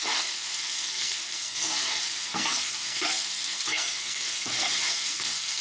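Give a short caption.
Minced beef sizzling as it fries in a frying pan, nearly browned, while a spoon stirs it, scraping against the pan in repeated strokes over a steady hiss.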